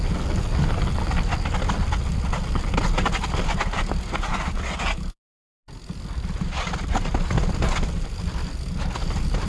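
Yeti SB6 mountain bike descending a rough dirt trail, heard from an action camera riding along: constant wind rumble on the microphone under a dense clatter of rattles and clicks from the bike over the bumps. The sound cuts out completely for about half a second some five seconds in.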